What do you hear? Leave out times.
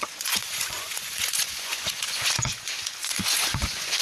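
Footsteps pushing through snow-covered brush and fallen branches: irregular crunches, with twigs snapping and scraping.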